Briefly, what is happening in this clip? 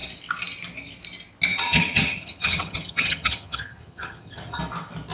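Metal wire whisk beating a raw egg in a white bowl.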